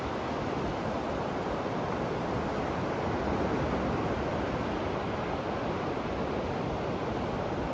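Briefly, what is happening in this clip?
Ocean surf breaking and washing onto a beach.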